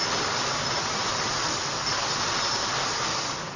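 Wire lottery cage full of numbered balls being turned, the balls tumbling in a continuous rattle that stops abruptly at the very end. This is the drum spun to draw the number for the name just read out.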